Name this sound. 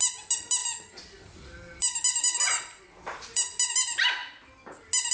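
dog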